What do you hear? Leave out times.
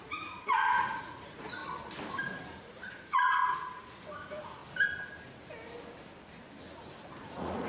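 Belgian Malinois puppy barking in short, high yaps as a towel is flicked at it during a temperament (nerve) test.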